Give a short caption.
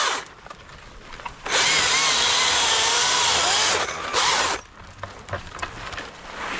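Husqvarna 542i XP battery chainsaw cutting through a tree trunk in three long runs with short pauses between them: its electric motor whines, the pitch wavering as the chain bites into the wood.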